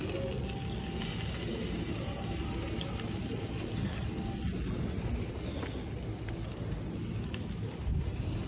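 Barbecue sauce sizzling on chicken wings over a charcoal grill as it is brushed on, a steady crackling hiss. A brief low thump about eight seconds in.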